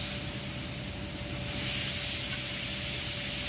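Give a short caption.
Chopped steak sizzling on a hot flat-top griddle, a steady hiss over a steady low machine hum.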